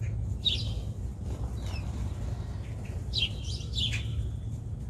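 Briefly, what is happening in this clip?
Birds chirping.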